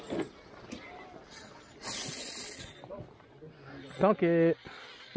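A man's wordless vocal sound, one short held tone about four and a half seconds in that is the loudest thing, then a brief second one near the end, with a short hiss about two seconds in.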